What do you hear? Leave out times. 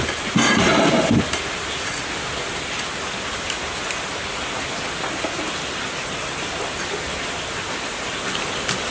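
Scraping and clinking of a hand tool and copper winding wire against a pump motor's stator as the coils are pressed into its slots during rewinding.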